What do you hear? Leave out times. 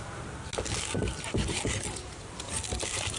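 Cleaver cutting crispy fried pork belly on a wooden chopping board.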